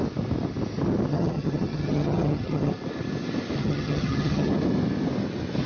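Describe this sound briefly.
Goblin radio-controlled 3D helicopter's main rotor spinning up to flight speed, with a loud chopping whoosh as it lifts off and flies low.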